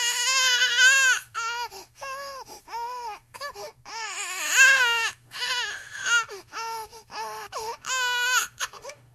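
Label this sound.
baby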